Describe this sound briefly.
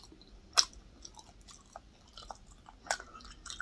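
A man chewing mouthfuls of breaded pork cutlet close to the microphone: many small wet mouth clicks and crunches.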